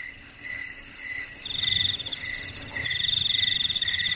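Night insects, crickets, chirping in several overlapping pulsing rhythms of about four or five chirps a second. A faster, higher trill joins about two seconds in.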